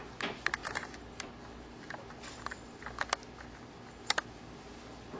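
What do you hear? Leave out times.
Paper bag crinkling and rustling in scattered sharp clicks and crackles as a cat pushes into and moves inside it.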